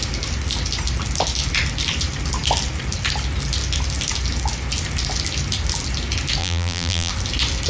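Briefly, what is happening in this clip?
Steady light rain falling into a puddle and on wet concrete: a dense patter of small drop plinks, with a few louder single drops standing out.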